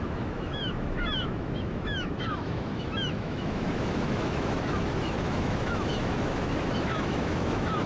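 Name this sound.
ocean surf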